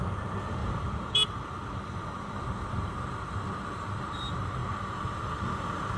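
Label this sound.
motorcycle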